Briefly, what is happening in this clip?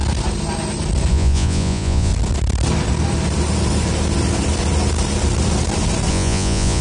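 Government bus's diesel engine running steadily as the bus drives along, heard from inside the driver's cabin, with road noise.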